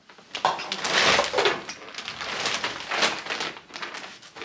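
Plastic shopping bag rustling and crinkling as hands dig through it and hold it open, loudest about a second in and again after three seconds.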